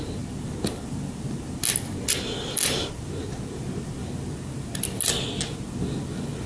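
Handling noise on the recording device: a few sharp clicks and taps over faint room noise, the loudest about two and a half seconds in.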